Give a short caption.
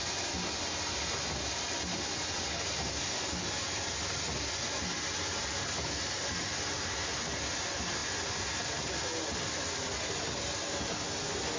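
KartridgPak chub packaging machine running, pulling film and forming and clipping chub packages: a steady, even machine noise with a strong hiss.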